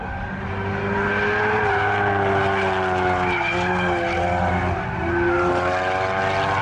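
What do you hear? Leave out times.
Ford Focus RS Mk3's 2.3-litre turbocharged four-cylinder engine under hard throttle as the car powerslides, its pitch wavering up and down, with tyres squealing.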